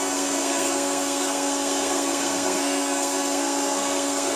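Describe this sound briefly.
Router spindle motors of an MFX9512-4A four-spindle copy milling machine running at full speed: a loud, steady whine.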